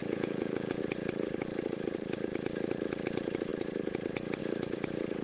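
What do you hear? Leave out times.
Two-stroke chainsaw working on a walnut root ball.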